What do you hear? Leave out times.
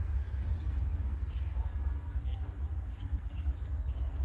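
Low, steady rumble of a distant diesel locomotive working with a freight train, while small birds chirp in short high notes several times.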